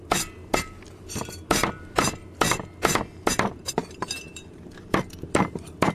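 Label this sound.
cleaver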